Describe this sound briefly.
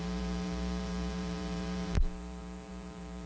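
Steady electrical mains hum from the PA system, a low buzz with many overtones.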